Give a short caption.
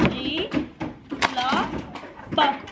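Hand claps and palms slapping on tables in a call-and-response rhythm routine, with voices over them.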